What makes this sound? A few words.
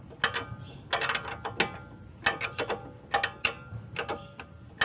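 ratchet wrench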